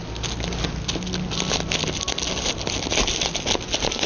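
Shiny black plastic parcel wrapping crinkling and crackling in irregular little clicks as it is handled and cut open with scissors.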